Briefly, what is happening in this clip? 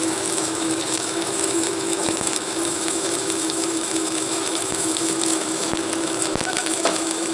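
Stick-welding arc from a Boss ARC210E inverter welder burning an electrode on 15 mm steel plate at about 150 A: a steady sizzling crackle with frequent sharp pops, over a steady hum.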